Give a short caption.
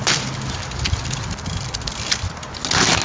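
A mountain bike crashing onto asphalt in a failed barspin.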